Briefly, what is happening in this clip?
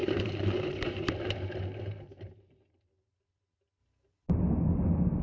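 Onboard sound of an open-wheel race car sliding off the track with its engine stopped.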